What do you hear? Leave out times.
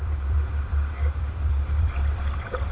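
Low, steady rumble of water and wind on a GoPro mounted on a kayak's bow as the kayak glides.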